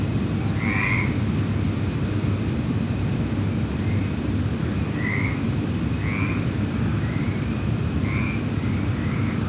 SBG, Carrer de Lievant - Noche
Ambiente nocturno en el campo detrás de la fábrica. Ráfagas de viento agitan las ramas, un coro de ranas acompaña a las cigarras y grillos. Sonidos distantes del tráfico, ladridos, ganado y algún ave nocturna.
St Bartomeu del Grau, Spain, 29 July 2011